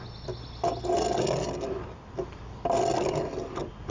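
A die-cast Matchbox toy tank pushed across a wooden tabletop on its small wheels, making a rolling scrape twice: once starting about a second in with a click as it is set going, and again near three seconds. Each scrape lasts about a second.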